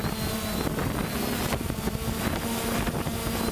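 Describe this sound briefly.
Multirotor drone's electric motors and propellers whining in flight, heard close up from the drone itself. The pitch wavers up and down repeatedly as the motor speeds change.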